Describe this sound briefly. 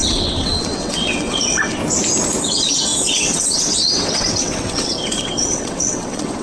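Small songbirds calling and twittering: many short, high chirps and trills, some overlapping.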